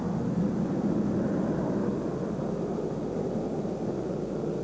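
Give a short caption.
Jet airliner's engines at takeoff power as it lifts off and climbs away: a steady, low rush of noise.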